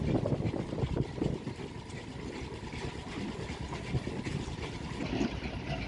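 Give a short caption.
1905 Hornsby-Akroyd 6.5 hp hot bulb oil engine, a slow single-cylinder horizontal engine, running steadily with a slow, even beat.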